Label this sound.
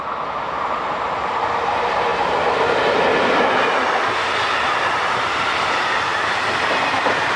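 freight train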